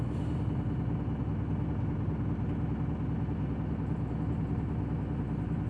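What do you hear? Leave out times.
City route bus under way, heard from inside the cabin: a steady low rumble of engine and road noise.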